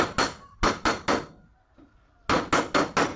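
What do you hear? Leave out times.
Rapid tapping of a flat body-repair tool on the door of a Mitsubishi L300 van, working out a dent without damaging the paint.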